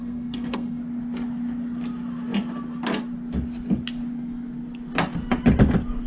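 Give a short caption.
Plastic clips and trim pieces around a pickup's headlight being worked loose by hand: many scattered clicks, snaps and knocks.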